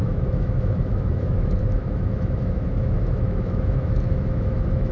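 Steady road noise inside a car cruising at highway speed: a continuous low tyre and engine rumble with a faint steady hum above it.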